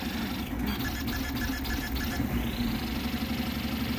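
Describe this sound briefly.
Vz235 CoreXY 3D printer printing at extreme speed with 50k acceleration: a steady mechanical buzz as the toolhead darts back and forth.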